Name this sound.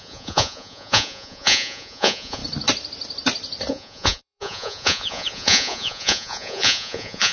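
chopping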